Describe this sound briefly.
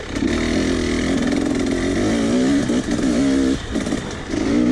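Off-road dirt bike engine being ridden on a trail, revving up and down with the throttle.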